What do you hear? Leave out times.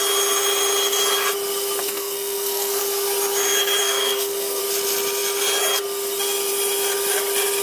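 Electric woodworking power tool running steadily while cutting wood.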